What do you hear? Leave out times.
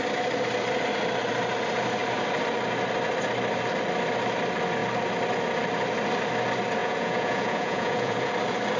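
Penagos UCBE 500 coffee pulper and demucilager running steadily under load as it pulps coffee cherries and strips off the mucilage: a steady mechanical hum over a fast, even pulsing.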